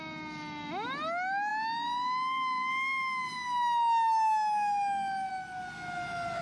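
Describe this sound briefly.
Federal Q2B mechanical siren on a fire engine, winding down in a long slow falling wail.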